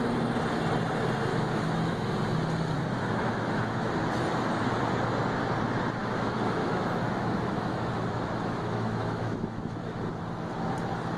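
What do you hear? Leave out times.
Steady road traffic noise with vehicle engines running close by, a low droning hum that wavers slightly in pitch.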